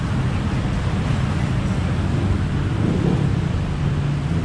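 Steady road-traffic rumble, a continuous low drone of vehicle engines and tyres.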